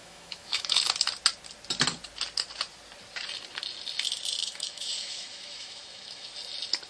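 Small plastic storage pots being opened and handled with sharp clicks, then a rattling hiss from about three and a half seconds in as tiny resin diamond-painting drills are poured from a plastic funnel tray into the pots.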